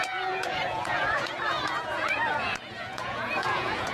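Crowd voices with a steady beat of sharp strikes, about two and a half a second.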